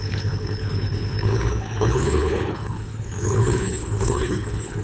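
Off-road vehicle's engine revving in two surges as it works through the course, with a thin high whine that rises and falls over the rumble.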